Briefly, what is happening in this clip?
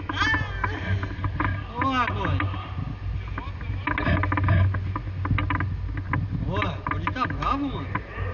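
Indoor futsal play.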